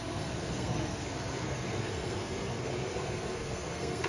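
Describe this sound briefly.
Steady street noise of a busy market.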